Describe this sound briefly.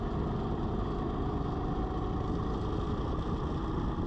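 Rental go-kart driven at speed around a track, its motor and the rush of air making a loud, steady rumble.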